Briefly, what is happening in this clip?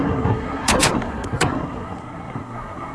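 Fireworks display.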